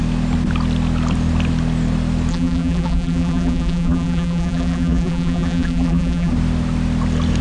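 A steady low hum over faint water sounds from a kayak drifting on a lake, with a few light knocks scattered through.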